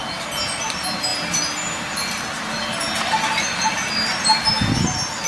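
Wind chimes tinkling, with many short, high ringing notes at irregular intervals, over a steady low background. A brief low rumble comes about five seconds in.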